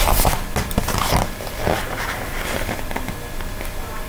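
Paper rustling and crackling as a thin paperback picture book is turned and handled, busiest in the first second and a half, then a few fainter rustles.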